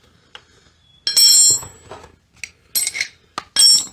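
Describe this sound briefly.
Sharp metallic clinks, the first one ringing, as tools are handled at a scooter's oil drain plug.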